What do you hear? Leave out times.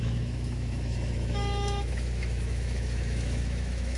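Heavy-equipment diesel engine running steadily.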